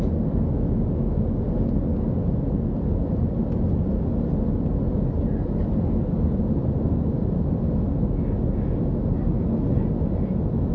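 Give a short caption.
Steady, low airliner cabin noise: engine drone and airflow heard from inside the passenger cabin, unchanging throughout.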